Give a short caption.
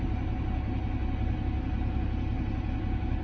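Challenger 1042 tractor's engine idling, a steady low drone heard inside the closed cab.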